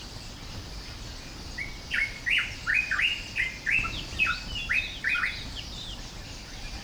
Maweni Farm, Soni, nr Lushoto, Tanzania - inhabited landscape 1